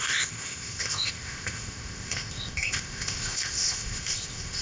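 Rural outdoor ambience: a steady high insect trill with a few short bird chirps, and scattered soft clicks or snaps, the sharpest just after the start and at about three and a half seconds.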